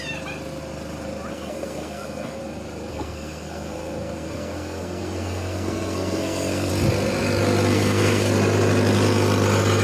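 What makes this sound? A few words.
leaf blower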